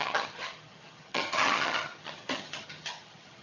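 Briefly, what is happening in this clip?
Dishes clattering and clinking as plates are gathered on a kitchen counter.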